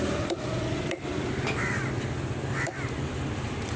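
A cleaver chopping through fish onto a wooden block: three sharp chops, two close together in the first second or so and a third a little before the end. A low steady hum runs underneath.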